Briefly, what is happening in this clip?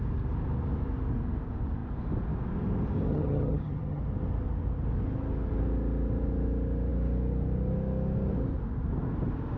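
A 2019 Ford Mustang GT's 5.0-litre V8 pulling uphill at moderate revs, its pitch rising and falling several times as the car speeds up and eases off. Heavy wind rumble and tyre noise come through the open convertible top.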